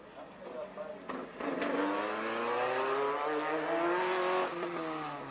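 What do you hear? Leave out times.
Race car engines at high revs, the pitch climbing and dropping again and again with gear changes and lifts on the throttle as a car drives a twisting course.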